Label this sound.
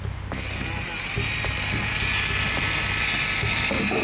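toy car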